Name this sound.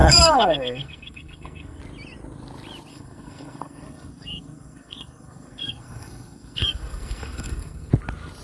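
cockatiel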